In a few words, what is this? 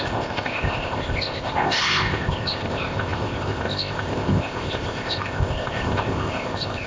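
birds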